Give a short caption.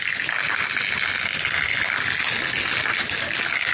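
Rain falling.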